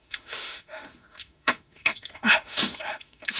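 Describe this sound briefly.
A person eating very spicy instant noodles: chewing, with a string of short breathy gasps and brief vocal noises from the heat of the chilli.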